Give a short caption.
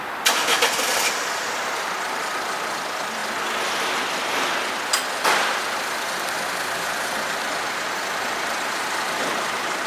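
Street traffic.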